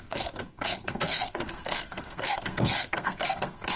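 Socket ratchet clicking in a string of short strokes, several a second, as a bolt is tightened down.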